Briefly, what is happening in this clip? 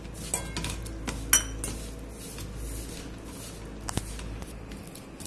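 Hands kneading wheat-flour dough in a stainless steel bowl, the bowl clinking and scraping as it is worked.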